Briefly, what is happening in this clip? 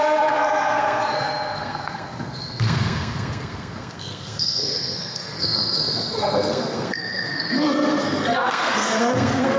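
Basketball game in a large gym hall: a ball bouncing on the hardwood floor and players' voices calling out, echoing.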